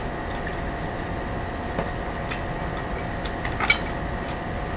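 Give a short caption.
Electric fan running with a steady whir and a faint hum, under scattered light clicks and taps from food being handled and eaten.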